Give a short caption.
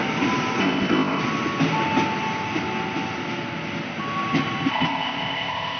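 Electric commuter train pulling into the station platform.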